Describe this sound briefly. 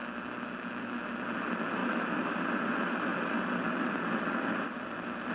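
Radio receiver being tuned across the dial.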